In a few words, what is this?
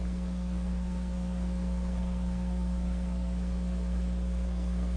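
mains hum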